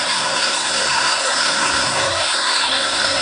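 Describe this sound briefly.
Motor-driven rotary carving spindle running steadily, its small burr grinding onyx marble: a continuous hiss with a faint steady whine.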